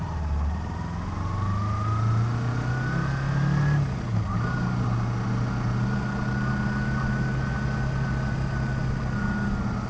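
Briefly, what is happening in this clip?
Kawasaki Ninja 250's parallel-twin engine heard from the rider's seat, running at a steady cruise with a high whine that follows engine speed.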